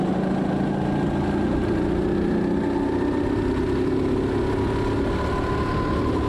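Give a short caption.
Rental go-kart engine heard from on board a Birel N35, running under load around the track.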